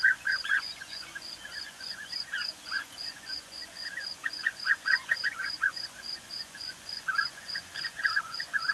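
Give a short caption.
European bee-eaters calling over and over, a flurry of short rolling calls in irregular clusters from several birds squabbling.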